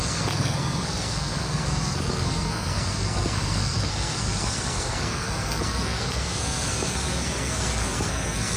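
City street ambience: a steady low rumble of road traffic with faint scattered clicks.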